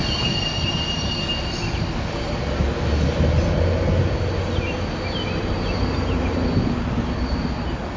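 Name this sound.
freight train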